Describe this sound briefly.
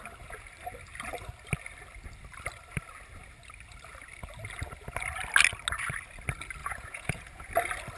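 Water sloshing and bubbling heard through a camera held just under the surface, with a low rumble throughout.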